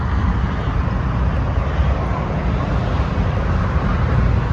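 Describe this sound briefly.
Steady outdoor background noise: a low rumble of distant traffic with wind buffeting the microphone.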